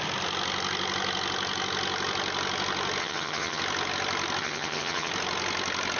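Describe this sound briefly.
Diesel engines of vintage Fiat tractors running under load as they pull ploughs.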